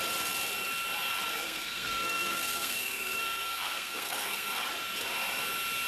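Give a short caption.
Easine by ILIFE M50 cordless handheld vacuum cleaner switched on.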